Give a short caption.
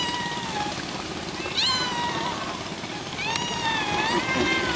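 A cat meowing.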